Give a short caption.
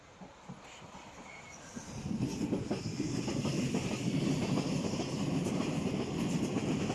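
Berlin U-Bahn train running past close by on the rails.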